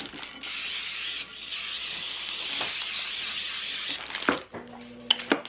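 Aerosol cooking-oil spray hissing steadily for about three and a half seconds as it coats a glass baking dish, with one brief break. Near the end come a few sharp clicks and crinkles of a plastic bread bag being opened.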